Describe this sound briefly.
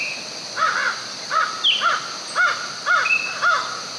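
Crows cawing again and again among other chirping birds, over a steady high hiss.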